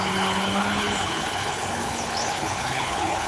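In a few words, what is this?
outdoor ambience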